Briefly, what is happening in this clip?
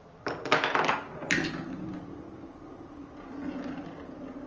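Wooden Quadrilla marble-run blocks and rails being set in place, a string of separate knocks and clacks.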